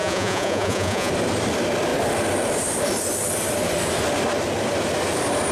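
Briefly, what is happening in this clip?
Freight train of open hopper cars rolling past, a steady loud rumble with the clatter of wheels on rail.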